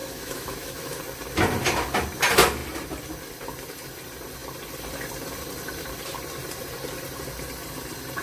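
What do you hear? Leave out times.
Tomato stew boiling in a covered pan: a steady bubbling hiss.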